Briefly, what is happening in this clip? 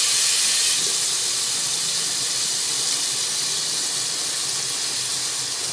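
Hot oil and ghee sizzling in a pressure cooker as whole spices fry.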